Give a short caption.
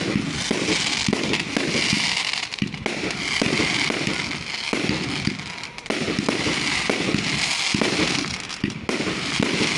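Fireworks going off in quick succession, shot after shot from one launch point.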